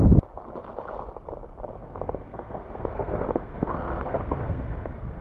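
Wind buffeting the microphone, cut off abruptly under half a second in. Then a Ford Ranger Raptor's engine and tyres on a muddy track as the pickup drives past, loudest about three and a half seconds in, then fading as it pulls away.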